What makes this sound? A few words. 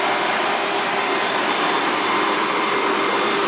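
diesel train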